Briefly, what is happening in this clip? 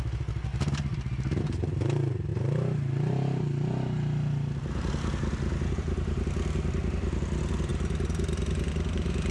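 Side-by-side UTV engine noise.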